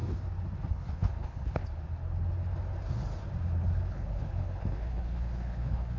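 Inside a moving car's cabin: a steady low rumble of engine and tyres on a wet road, with a couple of short sharp ticks.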